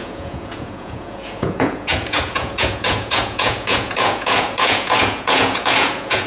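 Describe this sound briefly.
Chef's knife slicing an onion on a plastic cutting board.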